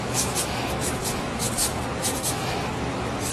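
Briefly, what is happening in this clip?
Tahiti lime rind scraped over a handheld zester.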